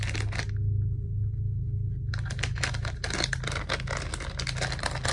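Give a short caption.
Plastic squishy packaging crinkling and rustling as it is handled. It comes in two bouts.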